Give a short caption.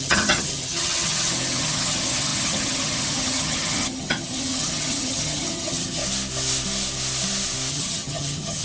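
Diced onion, carrot and green pepper sizzling as they fry in hot oil in a non-stick pan.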